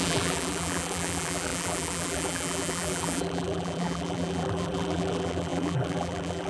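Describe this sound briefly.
Steady factory-floor ambience of an automated car-body assembly line: an even hiss of air and machinery with a faint steady tone.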